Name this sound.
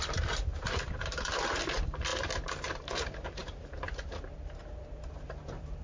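plastic bag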